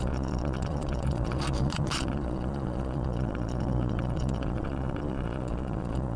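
Steady road and engine noise of a car driving along a highway, heard from inside the cabin. Two short sharp clicks come about two seconds in.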